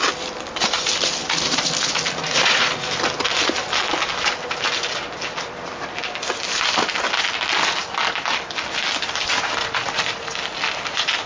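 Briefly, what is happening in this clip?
Crunching and scuffing steps and paws on a thin layer of snow, a dense, irregular crackle of many short clicks.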